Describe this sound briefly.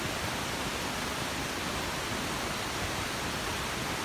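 Steady, even rushing noise of a subway station's ambience, with no distinct events.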